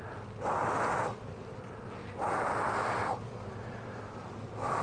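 Three rushing puffs of air, each roughly half a second to a second long, blown over honey bees crowding the top bars of an open hive super to drive them down between the frames.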